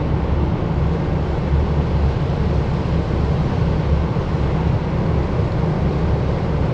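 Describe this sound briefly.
Low, steady engine rumble of a passing 129.6 m container ship.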